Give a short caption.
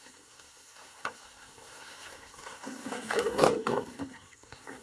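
A brief swell of splashing, pouring water.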